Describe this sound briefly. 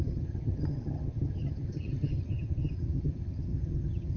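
Outdoor ambience: an uneven low rumble of wind on the microphone.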